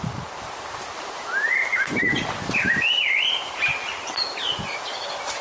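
A songbird singing one warbling phrase of rising and falling notes, starting a little over a second in and lasting about three seconds. Two sharp clicks fall within it.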